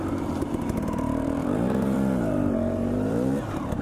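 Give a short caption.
Dirt bike engine under load on a steep trail climb.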